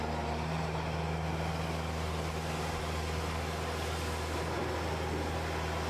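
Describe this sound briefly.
Diesel engine of a compact Kubota cab tractor running steadily under load while it pushes wet, heavy snow with a front plow.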